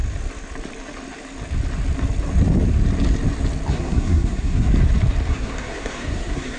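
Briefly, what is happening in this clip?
Wind buffeting the camera microphone while riding, swelling and easing in gusts, over a faint steady hum.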